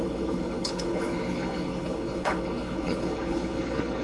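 Three short clicks of a steak knife and fork against a ceramic dinner plate while meat is cut, the loudest about halfway through, over a steady low electrical hum.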